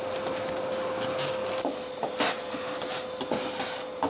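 Shop vacuum running with a steady hum while its hose nozzle is dragged over the fiberglass cockpit floor and walls. Several short knocks and scrapes as the nozzle hits the surface.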